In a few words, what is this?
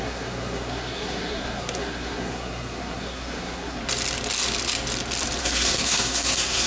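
plastic bag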